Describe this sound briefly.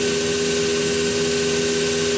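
CNC router spindle running with its dust extraction: a steady, loud whine over a hiss.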